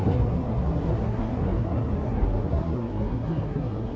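Ocean swell surging and washing against a rock shelf, with wind buffeting the microphone as a steady low rumble.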